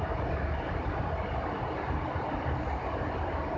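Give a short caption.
5300 series electric train running through a subway tunnel, heard from inside the front car: a steady rumble of wheels and running gear with a faint steady whine.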